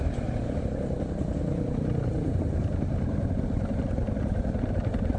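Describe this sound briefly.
Motorcycle engine running at low revs as the bike rolls slowly onto gravel.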